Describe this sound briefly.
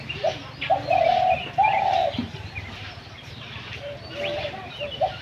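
Caged decoy dove cooing from high in a tree.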